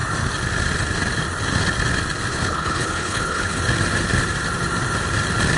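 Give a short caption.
Motorcycle riding at speed: steady engine and road noise under a heavy rush of wind on the microphone, easing slightly over the stretch.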